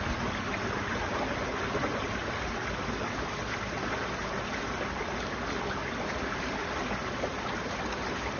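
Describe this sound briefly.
Steady rushing of flowing water, even and unbroken.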